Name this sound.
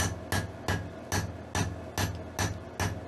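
hammer and anvil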